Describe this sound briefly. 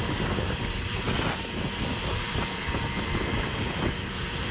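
Enduro motorcycle engine running while riding over rough ground, with a heavy low rumble and a few short knocks.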